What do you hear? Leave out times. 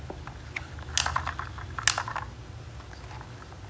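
Hard plastic toy tractor being handled: scattered light plastic clicks and knocks.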